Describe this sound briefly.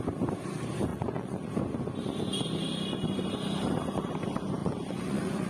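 Vehicle driving along a road: steady engine and road rumble, with wind buffeting the microphone.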